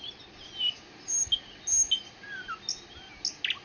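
Small birds calling in short, scattered chirps and brief downward-slurred whistles over a faint outdoor hiss, with a few quick ticks near the end.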